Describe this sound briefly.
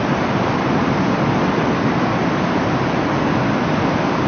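Steady rushing of a fast mountain river running over a stony bed: an even, unbroken roar of water.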